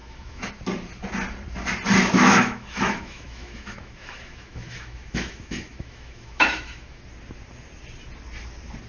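A gloved hand wiping a wooden window frame with a cloth: a run of short rubbing strokes in the first few seconds, then a single sharp knock about two-thirds of the way through.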